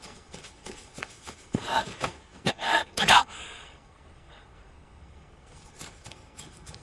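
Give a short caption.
Dry reeds and tall grass rustling and crackling in short, irregular bursts as people move through them on foot and in a crouch.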